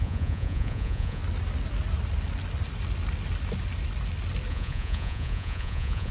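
Fountain water splashing in a steady rushing hiss over a low rumble.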